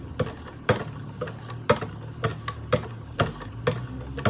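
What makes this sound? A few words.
knife sharpener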